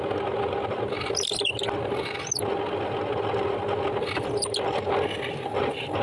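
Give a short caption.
Power saw cutting a small hardwood block.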